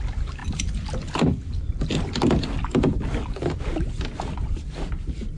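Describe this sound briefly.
Water lapping and splashing against the hull of a Hobie Pro Angler pedal fishing kayak under way, with many short knocks and clicks.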